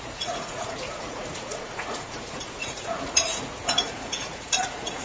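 Steady rain on a corrugated roof, with a few sharp clinks of spoons and serving utensils on plates and a steel pot between about three and a half and five seconds in.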